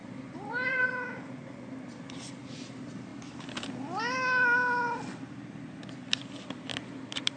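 A cat meowing twice: a short meow about half a second in, then a longer, louder meow about three and a half seconds in that rises and then holds its pitch. A few faint clicks near the end.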